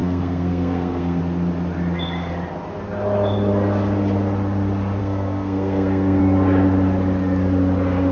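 A steady low machine hum with an even, droning tone that shifts and gets a little louder about two and a half seconds in, with two short high chirps just before and after that shift.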